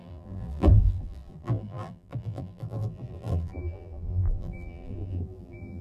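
Knocks, clunks and rustling of a person shifting about inside a car, the loudest a heavy thump about half a second in. From about three and a half seconds in, a car's warning chime beeps about once a second.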